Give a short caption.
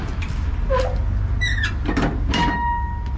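Metal squeaks and knocks from a flatbed trailer's strap winch being worked by hand to free a yellow cargo strap that is buried on the winch drum.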